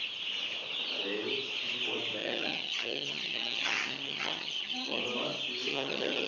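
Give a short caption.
A crowd of young Bankiva-line caipira chickens calling inside plastic transport crates: a dense, continuous chorus of many overlapping high-pitched calls, with men talking underneath.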